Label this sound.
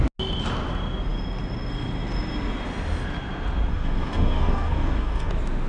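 background noise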